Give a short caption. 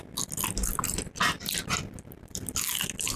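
Close-miked biting and chewing of crispy battered fried chicken, with dense crackling crunches.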